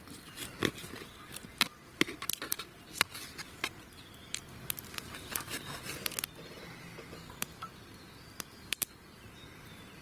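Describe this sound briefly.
Ribeye steak crackling and sizzling on a metal pan over a twig-stove fire, with irregular sharp clicks and scrapes of a knife and fork against the pan as the meat is cut.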